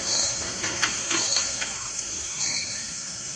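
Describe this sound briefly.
Outdoor woodland ambience: a steady high hiss.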